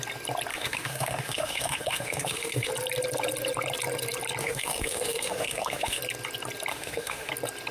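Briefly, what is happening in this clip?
Water pouring steadily from the outlet pipe of a small homemade electric water pump and splashing into a shallow puddle, with a faint steady hum underneath.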